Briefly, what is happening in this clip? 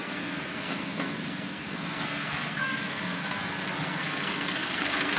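Steady mechanical hum over city street noise.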